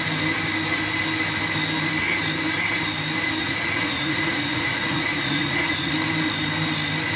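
Electric countertop blender switching on and running steadily at one speed. It gives a constant motor hum and whine as it grinds wafer biscuits with cold milk into a thick purée.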